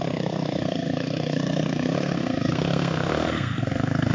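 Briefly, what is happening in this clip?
Small motorbike engine running as the bike rides up close carrying straw bales across a rice field.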